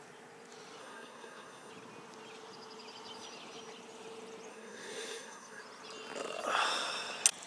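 A faint steady buzz that stops about six seconds in, then a hooked bass splashing as it is lifted out of the pond, with a sharp click near the end.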